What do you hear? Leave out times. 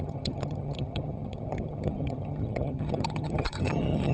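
Wind buffeting a camera microphone in paraglider flight.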